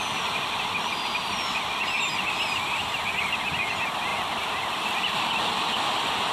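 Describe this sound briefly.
A large flock of ringed plovers calling continuously, a dense chatter of many short piping calls overlapping one another, over a steady rush of surf on the shore.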